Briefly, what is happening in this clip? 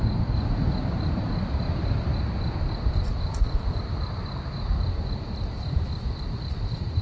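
Crickets chirping in a steady, fast-pulsing high trill.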